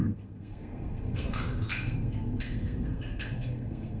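Paper picture sheets rustling and crinkling as they are handled and swapped, in a series of short, irregular rustles.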